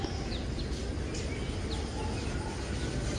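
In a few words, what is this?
rooster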